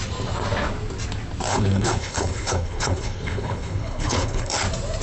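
Kitchen knife chopping on a plastic cutting board: a handful of irregular sharp knocks of the blade striking the board, most of them after the first second and a half.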